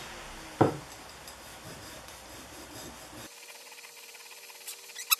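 Metal hand tools handled on a workbench: two sharp knocks, the second louder, then a few small scraping clicks near the end as a steel file is worked on a cloth.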